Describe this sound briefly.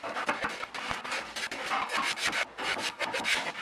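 Hand plane shaving wood from a guitar headstock in repeated rasping strokes.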